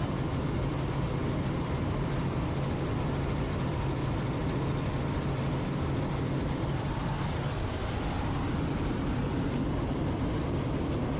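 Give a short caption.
Helicopter engine and rotor noise heard from inside the cabin during flight.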